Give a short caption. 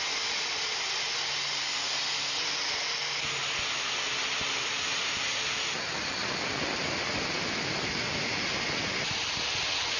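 Angle grinder fitted with a wire cup brush, running steadily against a rusty steel hammer head: a steady high-pitched whine over a scratchy hiss as the bristles strip the rust. The tone shifts several times as the brush moves to different parts of the head.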